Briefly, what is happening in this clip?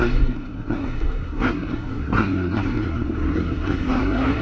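Off-road trail motorcycle engine running under load, its pitch rising and falling with the throttle as it is ridden over rough ground, with frequent knocks, clatter and scrapes from the bike jolting over the trail.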